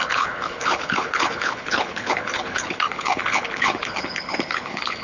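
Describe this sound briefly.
European badger licking and chewing nut butter off a hand-held crispbread.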